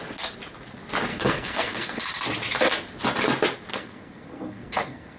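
Utility knife slicing open a cardboard parcel's packaging: irregular scratching clicks and rasps, with a louder tearing rip about two seconds in. Near the end it goes quieter, with a single sharp click.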